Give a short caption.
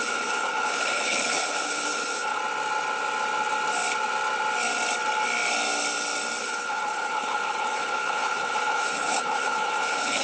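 Grizzly wood lathe running with a steady whine while a turning tool cuts the spinning aromatic cedar blank, the cuts coming as hissing swells several times over.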